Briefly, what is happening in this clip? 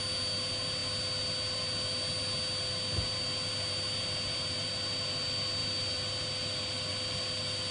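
DeWalt cordless drill running steadily, boring a concealed-hinge cup hole into a kitchen cabinet door; an even whir that holds the same pitch throughout.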